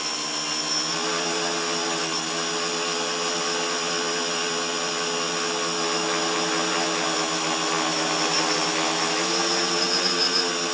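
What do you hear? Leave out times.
A multirotor's electric motors and propellers, heard through the tricopter's onboard camera, running with a steady buzzing whine.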